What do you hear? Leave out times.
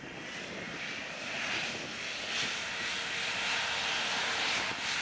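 Jet engines of a Boeing 777-300ER, its GE90-115B turbofans, running as the airliner taxis past.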